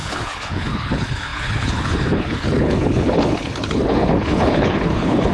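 Wind buffeting the camera microphone, with a low, steady rumble from riding a mountain bike along a dirt trail.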